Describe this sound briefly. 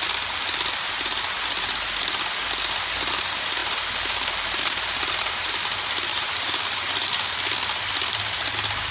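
Long HO scale model train of covered hopper cars rolling past on the track: a steady rattle of small metal wheels.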